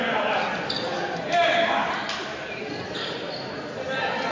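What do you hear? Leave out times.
Crowd voices and chatter echoing around a gymnasium between volleyball rallies.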